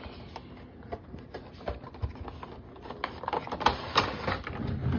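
Cardboard Funko Pop box and its clear plastic insert being handled and opened: light, scattered clicks and taps, sparse at first and more frequent from about halfway through as the insert is worked out of the box.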